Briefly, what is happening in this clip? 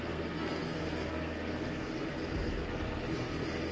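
Car driving at night, engine and road noise heard from inside the cabin.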